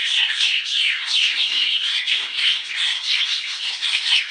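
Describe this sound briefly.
Dense, continuous chatter of many birds chirping and squawking together.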